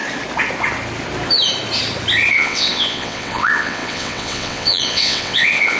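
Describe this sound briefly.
White-rumped shama singing a varied run of short whistled, slurred and chattering phrases over the steady rush of a stream.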